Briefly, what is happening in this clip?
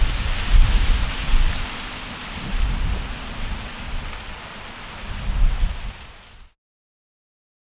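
Wind buffeting an outdoor microphone.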